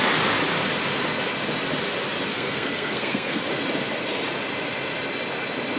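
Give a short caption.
Freight cars rolling past close by: a steady rumble and clatter of steel wheels on the rails that swells and eases as the cars go by.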